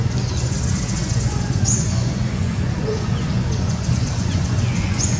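Outdoor ambience: a steady low rumble with two brief high bird chirps, one about two seconds in and one near the end.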